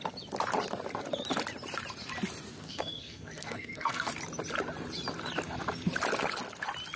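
Toy trucks being washed by hand in a plastic basin of muddy water: irregular splashing and sloshing, with small knocks of plastic against plastic.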